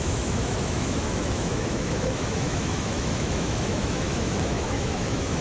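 Steady, loud rush of a tiered waterfall and the white water pouring over its stepped cascades close to the microphone.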